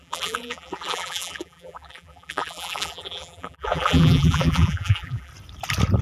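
Shallow seawater splashing and trickling underfoot as someone wades across a reef flat, with scattered small clicks, then a louder low rumble from about four seconds in.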